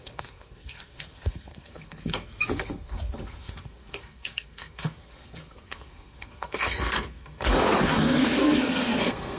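Scattered knocks and rustles of umbrellas, bags and other stored things being handled, then a loud rushing, scraping noise for about a second and a half near the end, leaving a steady hiss.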